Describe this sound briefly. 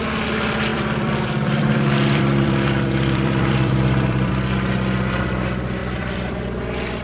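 Focke-Wulf Fw 44 J Stieglitz biplane in display flight, its Siemens-Halske Sh 14 seven-cylinder radial engine and propeller droning steadily.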